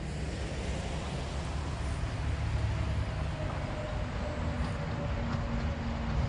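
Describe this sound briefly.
Low, steady rumble of road traffic on the highway bridge.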